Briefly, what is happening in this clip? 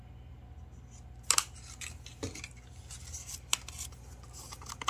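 A few light clicks and a soft knock from handling paint cups and a stirring stick, over a steady low hum.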